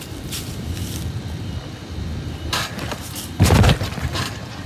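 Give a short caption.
A trampoline mat taking a person's weight: a lighter thump.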